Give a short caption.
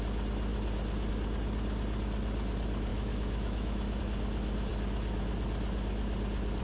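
Airboat engine and propeller running steadily under way, heard from on board.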